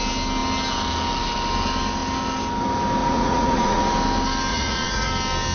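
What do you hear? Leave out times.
A shop machine with an electric motor running steadily, giving a constant high whine over an even rushing noise.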